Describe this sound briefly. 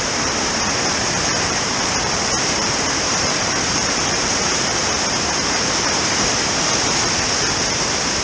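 Steady rushing of a whitewater river rapid heard close up at water level.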